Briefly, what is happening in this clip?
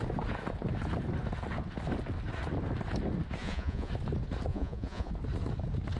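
Hoofbeats of a ridden horse moving fast across grass, heard through heavy wind rumble on the microphone.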